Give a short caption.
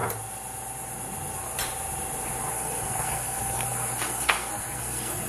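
A metal spoon clicking and scraping a few times against a small clay bowl while chopped peppers and onion are mixed.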